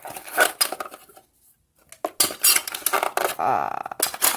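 A cardboard cube box with a plastic insert and small hard plastic parts being handled: quick clicks and clatter. The sound drops out entirely for under a second about a second in. A short squeaky rub follows about three and a half seconds in.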